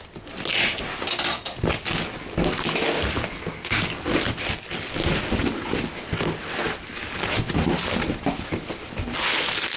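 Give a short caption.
Packing tape being pulled and torn off a cardboard box and the cardboard flaps handled, an irregular run of crackling and rustling.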